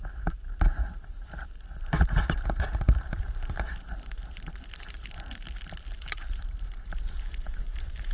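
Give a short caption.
Snowboard sliding and carving on packed snow, a scraping hiss, with wind rumbling on the pole-mounted GoPro Hero3's microphone.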